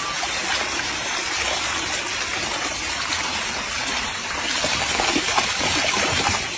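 Small stream of water trickling steadily over rocks and earth.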